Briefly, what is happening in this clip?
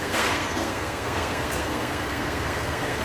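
Steady rushing noise of a busy commercial galley kitchen, with ventilation hoods and equipment running, and a few short clatters of metal pans and utensils.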